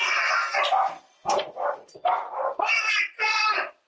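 Dogs barking in a run of short, loud, high-pitched bursts, mixed with a man's shouting.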